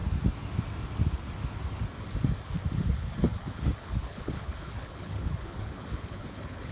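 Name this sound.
wind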